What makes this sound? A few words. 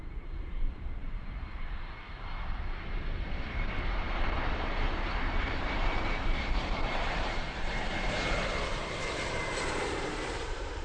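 jet airliner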